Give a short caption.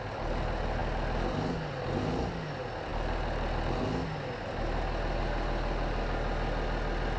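MTZ-2022.3 tractor's freshly rebuilt D-260 six-cylinder turbo diesel idling steadily on its first run after the repair, being run in gently.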